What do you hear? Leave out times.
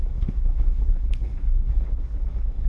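Toyota Land Cruiser creeping through waterlogged mud, heard from inside the cabin: a steady low engine and driving rumble with a few scattered knocks.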